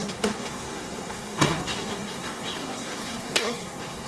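Kitchen work noise: a steady rush like running water, broken by four sharp clinks, the last one ringing briefly.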